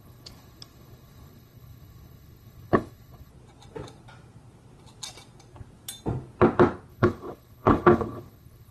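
Metal clinks and taps from a garlic press and a knife used to cut Play-Doh strands off it. A few faint ticks and one tap about three seconds in, then a quick run of sharp clinks through the second half.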